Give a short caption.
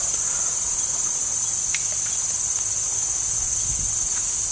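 Steady, high-pitched chorus of insects droning without a break over a faint low rumble.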